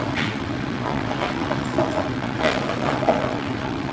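A small dog chewing and mouthing a plastic bottle, which gives irregular crackling crunches of the plastic about every half second to second.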